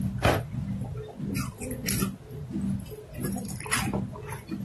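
A person chewing rotisserie chicken, with three sharp clicks spread about a second and a half apart.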